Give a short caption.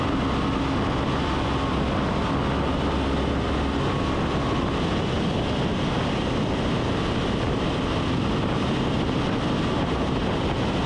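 Wind rushing over the microphone on a Yamaha SMAX 155 scooter at speed, with its single-cylinder engine running as a steady note underneath.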